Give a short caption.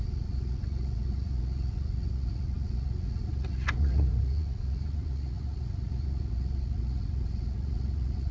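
BMW 116d's 1.5-litre three-cylinder diesel engine idling, heard from inside the cabin.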